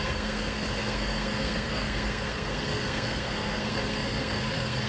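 Grease-caked electric fan running at a steady speed beside a charcoal grill: a constant low hum over a rush of air.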